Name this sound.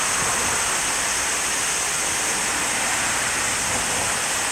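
waterfall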